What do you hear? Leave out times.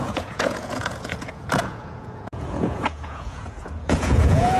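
Skateboard tricks on concrete.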